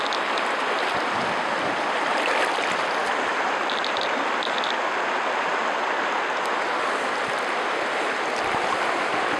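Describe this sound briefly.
Shallow river current running steadily over stones, with a few light high ticks in the water sound.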